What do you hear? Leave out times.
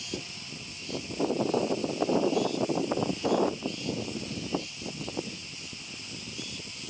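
A chorus of Kuroiwa tsukutsuku cicadas (Meimuna kuroiwae) calling loudly and steadily, a high shrill drone in several layers.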